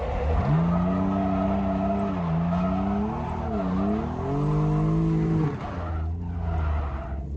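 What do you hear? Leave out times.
Mitsubishi 3000GT drift car heard from inside the cabin while drifting: the engine revs rise and fall again and again.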